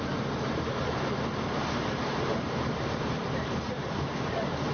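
Vaporetto water-bus engine running steadily, with the wash of water and wind buffeting the microphone.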